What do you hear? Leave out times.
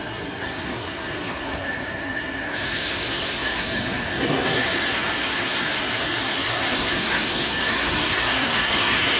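Automatic high-frequency plastic welding line running: a continuous mechanical noise with a thin, steady high whine that comes and goes.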